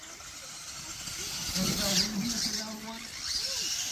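Radio-controlled monster trucks launching and racing on a dirt track: motors and tyres on dirt build to their loudest about two seconds in. A voice calls out over them.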